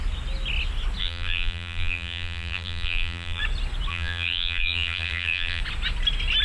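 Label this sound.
bird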